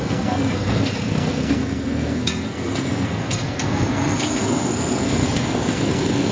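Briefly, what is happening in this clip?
Hand-cranked chaff cutter (toka machine) running: the big flywheel, gears and blade assembly turning and clattering steadily as the handwheel is cranked, with scattered sharp clicks.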